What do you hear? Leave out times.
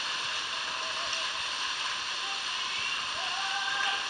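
Steady rushing of water from a waterfall and the stream running through a narrow rock gorge.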